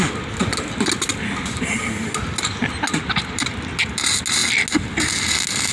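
Stick arc welding on a steel pipe joint: the electrode's arc crackling and spitting irregularly, with sharp pops scattered through.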